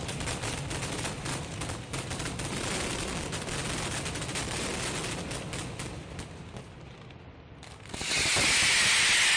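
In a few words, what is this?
firecrackers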